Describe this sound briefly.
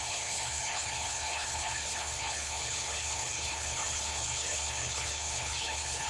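Linear actuator's electric motor and gearbox running steadily with a thin whine as it drives the coop door bracket up its slide rails.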